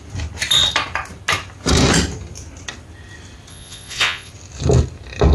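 Old wooden window sashes knocking and scraping as a hand pushes them open, a run of sharp knocks, the loudest about one and a half seconds in, with a few softer knocks near the end.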